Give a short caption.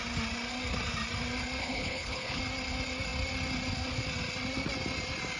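Electric motor of a toddler's battery-powered ride-on toy motorcycle running with a steady whine over a rough low rumble as it drives along. It sounds weak, which the parent puts down to a battery that wasn't charged enough.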